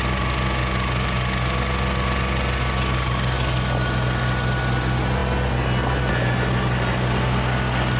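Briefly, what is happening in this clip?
Kubota BX23S compact tractor's three-cylinder diesel engine running steadily, freshly cold-started in freezing weather and still warming up, as the tractor moves off past the camera.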